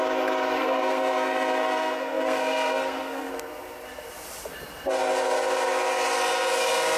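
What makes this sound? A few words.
train horn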